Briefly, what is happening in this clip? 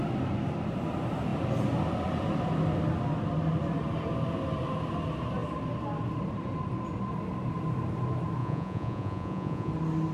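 Waratah Series 1 electric train pulling into a platform and slowing, with the running rumble of its cars.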